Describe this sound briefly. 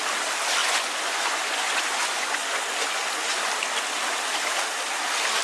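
Water lapping against a surface while rain falls: an even, unbroken wash of water noise with many small splashes.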